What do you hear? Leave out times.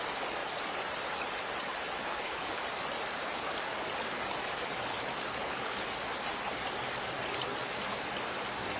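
Shallow water of a small stream running and splashing over rocks below a waterfall: a steady, even rush of water.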